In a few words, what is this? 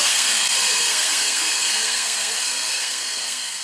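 electric drill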